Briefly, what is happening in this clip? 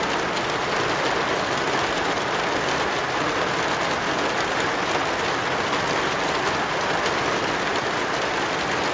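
Rain falling steadily, an even hiss with no breaks or single drops standing out.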